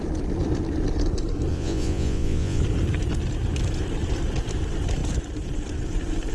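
A mountain bike rolling fast down a dirt singletrack, with steady wind buffeting on the microphone and tyre noise. Scattered clicks and rattles come from the bike over the bumps.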